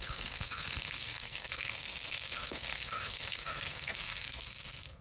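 Splash-pad fountain jets spraying water in a loud, steady hiss, with small splashes in it. The hiss drops away sharply near the end.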